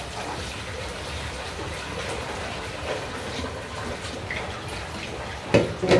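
Water splashing and running as rice is rinsed in a metal pot at a basin under a tap. Near the end come two sharp knocks about half a second apart.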